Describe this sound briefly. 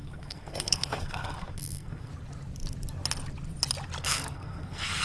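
Fishing reel being cranked with its gears and drag ratcheting while a hooked red drum is played, with bursts of splashing from the fish at the surface. A steady low rumble runs underneath.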